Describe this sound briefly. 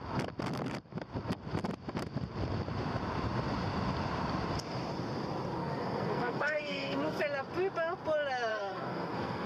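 Car driving along a country road, heard from inside the cabin.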